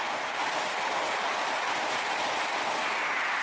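InterCity 125 High Speed Train passing close by at speed: a loud, steady rush of wheels on rail and air from its coaches.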